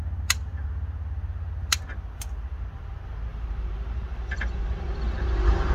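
A few sharp clicks and light scuffling from hand work on the wiring inside a van door, over a steady low rumble.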